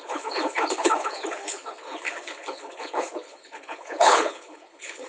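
A flock of domestic chickens clucking softly while foraging, with one louder call about three and a half seconds in.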